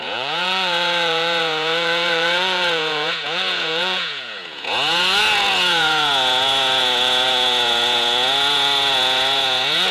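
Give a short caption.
Stihl chainsaw running and cutting into a beech limb, its engine pitch dipping and rising as it bites, in three long spells with brief drops between.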